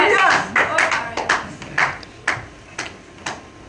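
Scattered hand claps, about two a second, thinning out and growing fainter, with a few murmured voices at the start.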